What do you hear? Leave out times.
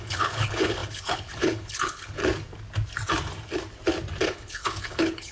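Hard ice dusted with matcha powder being crunched between the teeth.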